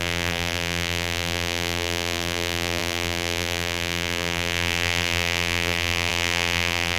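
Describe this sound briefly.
Steady rush of water from a waterfall cascade.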